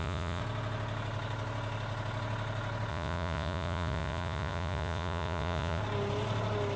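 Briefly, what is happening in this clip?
Tractor engine idling steadily with a low, even hum.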